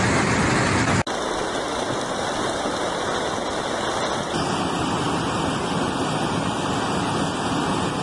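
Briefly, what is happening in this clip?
Muddy floodwater rushing in a torrent, a steady dense rush of water noise.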